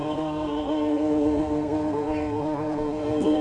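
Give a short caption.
Bees buzzing in a steady, continuous drone.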